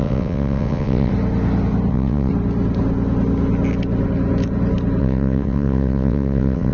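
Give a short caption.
Scania 111 truck's diesel engine running steadily as a tractor tows the truck through soft sand.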